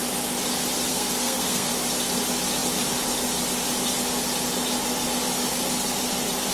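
Steak frying in a covered skillet: a steady sizzle, with a low steady hum underneath.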